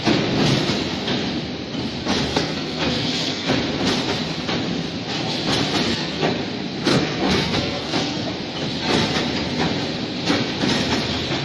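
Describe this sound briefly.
Hexagonal gabion mesh weaving machine running, a steady metallic clatter with frequent irregular knocks as it twists wire into mesh.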